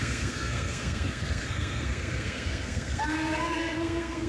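A train horn sounds for about a second and a half near the end, a chord of several tones that slides up into pitch as it starts, over a steady low rumble.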